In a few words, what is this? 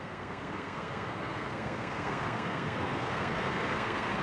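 wind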